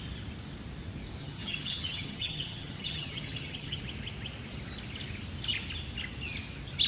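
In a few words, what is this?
birds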